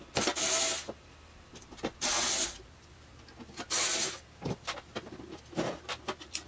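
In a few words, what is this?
electric screwdriver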